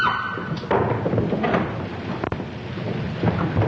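A woman's high-pitched scream, held for about a second, then the noise of a scuffle with a sharp knock about two and a half seconds in.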